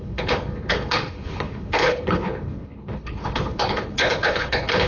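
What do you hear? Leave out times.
A 5/16-inch wrench working a microwave magnetron's mounting nuts loose on the sheet-metal plate.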